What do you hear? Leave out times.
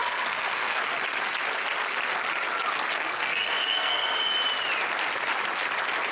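Audience applauding steadily.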